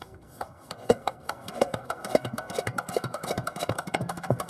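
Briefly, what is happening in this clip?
Old Yanmar single-cylinder horizontal diesel stationary engine being started: a quick run of clicks.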